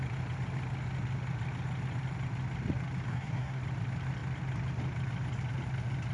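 Diesel engines of a Kubota farm tractor and a six-wheel dump truck running steadily with a constant low hum, without revving, while the tractor pulls on a tow rope to recover the bogged truck.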